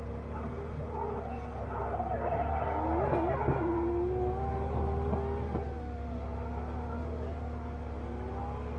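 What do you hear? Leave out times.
Nissan 200SX drift car's engine revving up and down through a slide.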